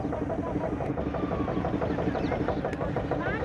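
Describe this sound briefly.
A motorboat's engine running steadily under way on a river, with people's voices talking over it.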